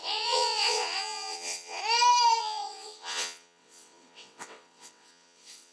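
Sick toddler crying in three long, high-pitched cries that stop a little past halfway, followed by a few faint clicks.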